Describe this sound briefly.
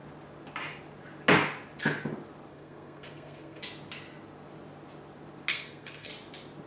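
Scattered clicks and knocks of metal and hard plastic as a rifle action and its mounting bolts are handled and fitted into a new Magpul stock.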